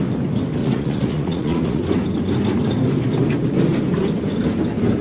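A steady low rumbling background noise with faint scattered ticks, no one sound standing out.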